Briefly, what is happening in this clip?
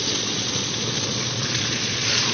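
Onion and spice masala sizzling steadily in a wok as cubes of paneer are tipped in.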